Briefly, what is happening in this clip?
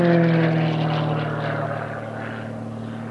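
Extra 300L aerobatic plane's six-cylinder Lycoming engine and propeller running through aerobatic manoeuvres.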